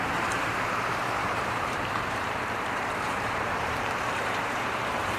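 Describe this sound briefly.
Steady rushing wash of sea water and waves at the shore, with a faint low hum underneath.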